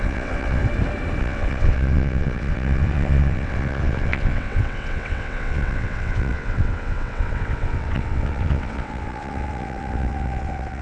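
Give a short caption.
Electric skateboard motors whining, the whine rising in pitch as the board speeds up, holding steady.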